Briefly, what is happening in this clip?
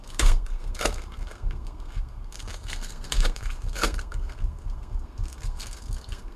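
Foil trading-card packs being torn open and their wrappers crinkled by hand: faint, irregular crackles and rustles.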